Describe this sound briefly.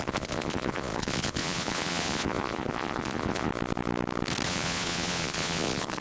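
Small FPV racing quadcopter's motors whining, their pitch rising and falling with the throttle, under constant heavy crackle.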